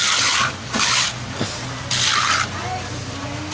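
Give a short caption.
Wooden hand float scraping across a freshly poured cement floor in repeated strokes with short pauses between them, smoothing and levelling the wet surface.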